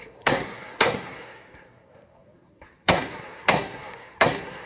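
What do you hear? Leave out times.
Shotgun fired rapidly during a timed competition stage: well over a dozen sharp shots in quick runs of several shots.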